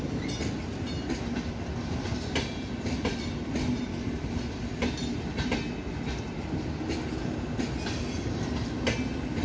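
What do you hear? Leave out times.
Long train of air-conditioned passenger coaches rolling past, a steady rumble with frequent sharp clacks as the wheels cross rail joints.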